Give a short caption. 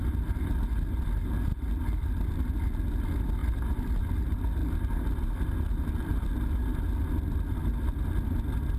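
Steady wind rumble buffeting a GoPro's microphone while cycling.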